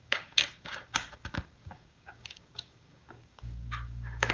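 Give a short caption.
Plastic interlocking building blocks handled and snapped together on a table: a run of irregular light clicks and taps.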